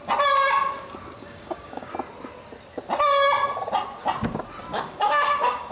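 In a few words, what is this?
chicken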